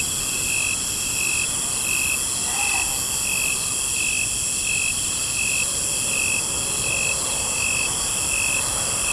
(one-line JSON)
{"title": "介達國小, 金峰鄉正興村, Taitung County - Evening at school", "date": "2018-03-31 22:48:00", "description": "Evening at school, traffic sound, Frog croak, Insect cry, Dog barking\nZoom H2n MS+XY", "latitude": "22.60", "longitude": "121.00", "altitude": "49", "timezone": "Asia/Taipei"}